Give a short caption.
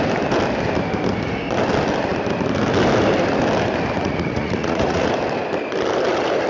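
Finale barrage of a fireworks display: a dense, unbroken crackling roar of many shells and crackling stars going off at once.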